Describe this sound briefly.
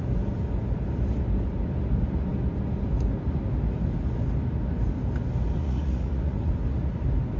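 A car driving at highway speed, heard from inside the cabin: a steady low rumble of tyres on the road and engine drone.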